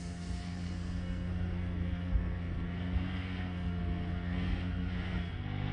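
Small van's engine running steadily with a low, even hum; its tone shifts near the end.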